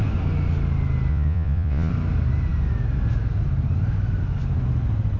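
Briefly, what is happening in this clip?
Royal Enfield Shotgun 650 parallel-twin engine running hard on the move under acceleration, its pitch sliding down a few times as the revs fall back.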